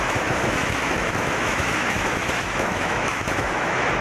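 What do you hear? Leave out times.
A ground firework spraying sparks, giving a steady, dense crackling hiss.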